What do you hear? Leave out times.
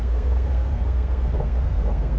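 Loud, steady low rumble of wind buffeting the microphone of a camera mounted on a tandem hang glider in flight.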